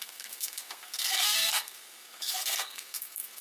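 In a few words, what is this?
power drill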